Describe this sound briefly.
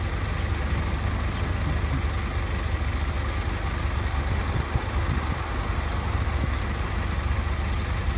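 Steady low rumble with a few faint steady tones and occasional faint high chirps.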